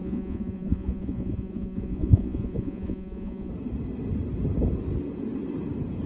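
Passenger train running along the track: a steady low rumble of wheels on rails, heard from beside the coach's open door.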